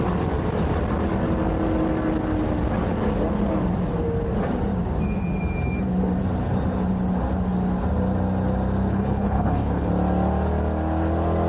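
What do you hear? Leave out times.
C5 Corvette race car's V8 engine at racing speed, heard from inside the cockpit.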